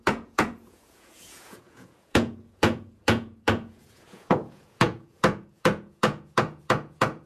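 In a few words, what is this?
hammer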